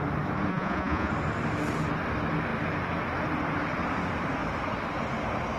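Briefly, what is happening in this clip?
Steady city traffic noise: a constant wash of engines and tyres with a low engine hum.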